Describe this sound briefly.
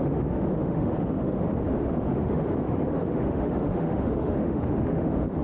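Steady rush of wind over the onboard camera's microphone on an FPV model aircraft in flight.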